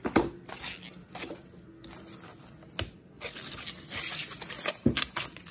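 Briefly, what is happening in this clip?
Plastic cling wrap pulled from its box, torn off and crinkled as it is stretched over a bowl, with scrapes and taps of handling.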